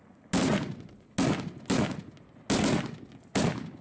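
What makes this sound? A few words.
fireworks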